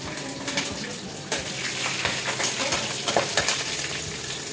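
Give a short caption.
Hot oil sizzling in a steel kadhai while a metal spatula stirs and scrapes, giving a steady hiss broken by frequent clinks and scrapes of metal on steel.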